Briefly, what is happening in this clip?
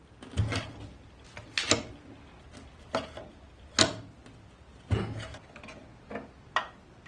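Sharp metallic clicks and knocks of a wrench being fitted and worked on the spark plug of an old Briggs & Stratton engine, irregularly spaced.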